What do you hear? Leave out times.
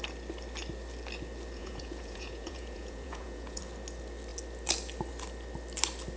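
Close-up chewing and crunching of food, including bites of crisp cucumber slices.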